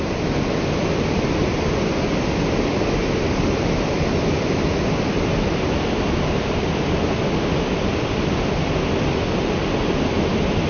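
Steady rushing of a fast-flowing creek spilling over a small cascade, an even, unbroken water noise.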